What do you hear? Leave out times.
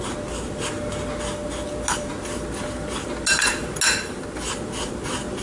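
Metal spoon stirring a dry spice rub in a white ceramic bowl.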